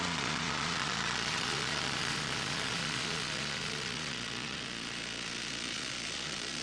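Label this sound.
lawn mower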